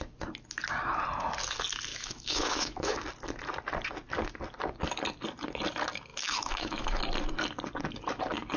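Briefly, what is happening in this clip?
Close-miked eating of Korean sauced fried chicken (yangnyeom chicken): crisp crunching bites into the coated drumstick and steady chewing.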